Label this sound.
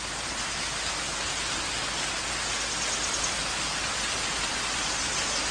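waterfall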